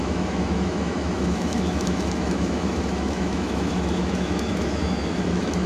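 Steady low hum and hiss of background noise, with a few faint light taps about one and a half seconds in and again about four and a half seconds in as bread rolls are set down on a flat iron griddle.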